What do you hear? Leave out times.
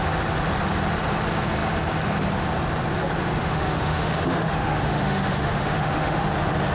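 Komatsu D60P bulldozer's diesel engine running steadily as it works, its note shifting a little over time.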